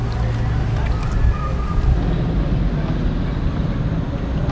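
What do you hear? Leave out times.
Outdoor traffic ambience: a steady low rumble of road vehicles, with faint voices and a few light knocks.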